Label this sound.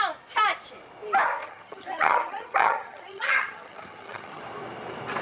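children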